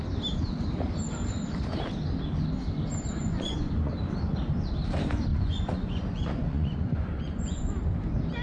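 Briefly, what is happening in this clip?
Small birds chirping in short, repeated high calls.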